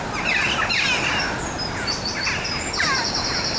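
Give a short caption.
Birds singing and calling: many short, quick descending chirps throughout.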